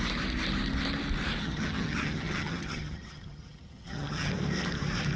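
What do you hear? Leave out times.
Spinning reel cranked close up, its gears whirring steadily as a sinking minnow lure is reeled in.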